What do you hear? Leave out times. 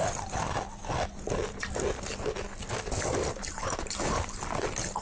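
Close-miked biting and crunching of carbonated ice chunks, a dense run of irregular cracks and crunches as the ice is chewed, with fingers scraping among the ice pieces in a plastic bowl.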